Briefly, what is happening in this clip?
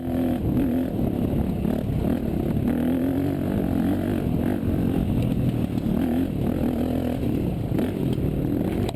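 Off-road motorcycle engine heard from on the bike, revving up and falling back over and over as it is ridden along a dirt trail.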